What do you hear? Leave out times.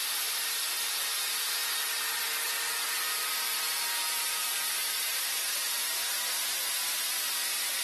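Engine of a biomass-gasifier generator set running steadily: a loud, even noise with no changes in speed.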